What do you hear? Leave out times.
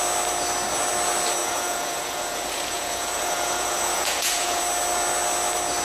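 TIG welding arc from a Paton VDI-250P inverter welder.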